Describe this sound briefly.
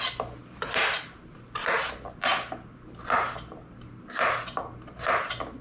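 Kitchen knife chopping raw sweet potato into chunks on a wooden cutting board.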